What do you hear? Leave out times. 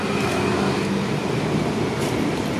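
Steady low rumble of motor-vehicle engine and traffic noise.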